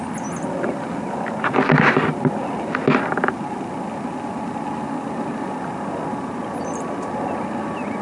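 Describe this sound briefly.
Steady open-air background, with faint high chirps a few times, probably birds.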